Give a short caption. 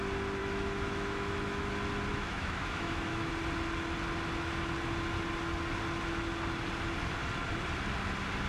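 Rally car's engine running hard at speed on a long straight, heard from inside the cabin over steady road and wind noise. The engine note climbs slowly.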